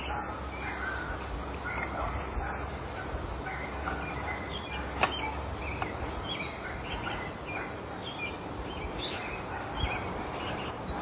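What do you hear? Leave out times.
Small birds chirping and calling.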